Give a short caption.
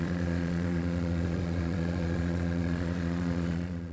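Snowmobile engine running steadily at speed, heard from the rider's seat.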